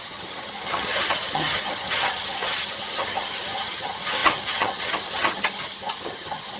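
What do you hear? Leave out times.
Ground meat sizzling steadily in a pot, the sound of the fat and liquid having been cooked off.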